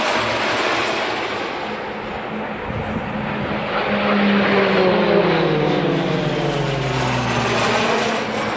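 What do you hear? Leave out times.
Pilatus PC-9/A turboprop aircraft flying past overhead in formation, their engine and propeller drone dropping in pitch as each wave of aircraft passes.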